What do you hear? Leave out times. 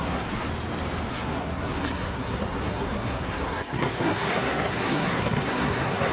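Steady rush of water and broken ice churning along an icebreaking cutter's hull as it pushes through river ice, with wind on the microphone.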